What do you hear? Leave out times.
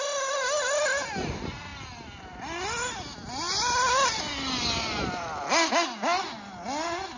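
The nitro engine of a Kyosho MP10 1/8-scale RC buggy running at high revs, its high whine rising and falling repeatedly as the throttle is opened and let off.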